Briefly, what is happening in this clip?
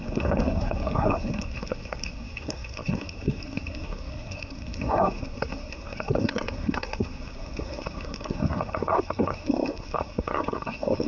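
Underwater sound picked up by a diver's camera during a freedive.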